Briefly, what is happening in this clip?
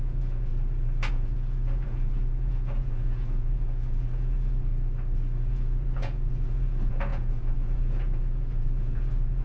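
GE Spacemaker DSKS333E clothes dryer running with a steady low hum as its drum tumbles a load of jeans and towels.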